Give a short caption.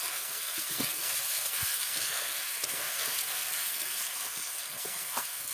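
Chopped vegetables sizzling and steaming in hot oil in an aluminium kadai, a steady hiss, with a few light scrapes of a metal spatula as they are stirred.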